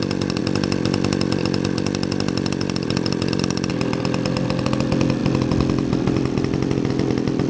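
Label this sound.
model airplane engine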